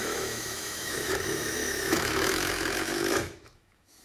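Impact driver running steadily with a high whine as it drives a screw to fasten the top roller bracket of a garage door, stopping about three and a half seconds in.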